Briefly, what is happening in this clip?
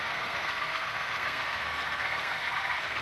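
HO-scale model freight train hauled by New Haven road-switcher diesel models rolling past, a steady engine-like running sound with a constant whine.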